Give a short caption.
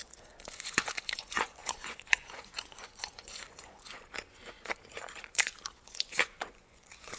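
Loud, close-up chewing of a breaded fried chicken piece.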